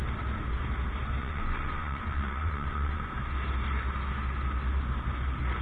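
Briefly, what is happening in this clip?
Motorcycle running steadily under way on a street, with a steady low rumble.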